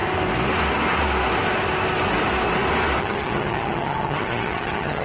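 Engine of an off-road UAZ 4x4 running close by as the vehicle works through deep mud, a steady low drone mixed with noise.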